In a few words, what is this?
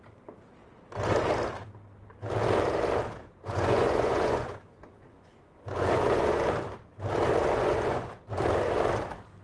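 sewing machine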